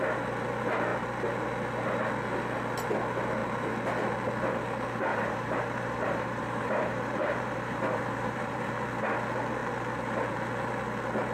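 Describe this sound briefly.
Handheld gas torch on a yellow fuel cylinder burning with a steady hiss as glass rods are heated in its flame.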